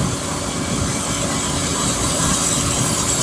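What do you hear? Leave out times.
SK-5 Niva combine harvester with a straw chopper working in standing grain: its engine and threshing machinery run steadily with a strong hiss. It grows louder as the combine draws closer.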